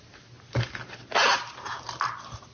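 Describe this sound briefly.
Close handling noises of small plastic and silicone toy cases: irregular rustling and scraping with a few sharp clicks and knocks.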